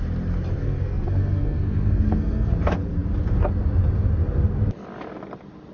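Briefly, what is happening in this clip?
Car driving off with the driver's window open.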